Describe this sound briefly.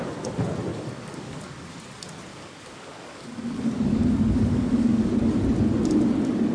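Thunderstorm.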